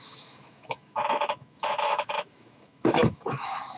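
Shrink-wrapped cardboard hobby boxes being slid and stacked on a table: a few short scraping rubs of wrapped box against box, then a sharp knock as a box is set down about three seconds in, followed by another brief scrape.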